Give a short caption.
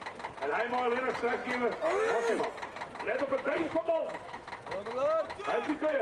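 People talking throughout, with an engine running steadily underneath.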